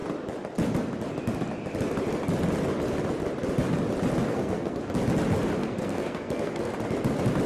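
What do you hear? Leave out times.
Long, continuous barrage of firecrackers: a dense rapid crackle of sharp bangs that runs without a break.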